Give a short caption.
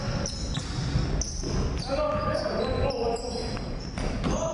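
Basketball game in a gym: a basketball bouncing on the hardwood court again and again, mixed with the players' voices.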